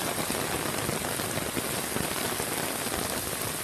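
Heavy, steady downpour of rain pouring onto flooded ground and standing water.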